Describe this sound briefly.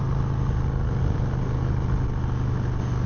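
Harley-Davidson Fat Bob 114's V-twin engine running at highway cruising speed, heard from the rider's seat.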